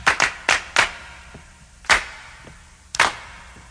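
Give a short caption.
About a dozen sharp clicks at uneven intervals, some in quick clusters of two or three, over a faint low hum.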